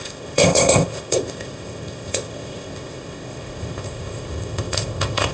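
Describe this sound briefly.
A metal spoon tapping and scraping butter out of a plastic measuring cup into a pot.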